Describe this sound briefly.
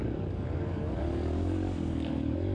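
Motorcycle engine running under load on a trail ride, revving up and down repeatedly as the pitch rises and falls.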